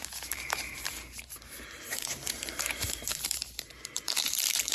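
Trading-card pack wrapper being handled: a few soft rustles, then dense crinkling and tearing of the wrapper from about four seconds in.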